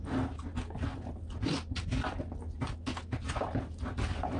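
A plastic spoon stirring and scooping a wet chickpea and yogurt chaat mix in a plastic bowl: irregular squelches and soft knocks, a couple of them sharper.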